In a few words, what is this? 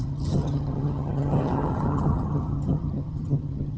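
van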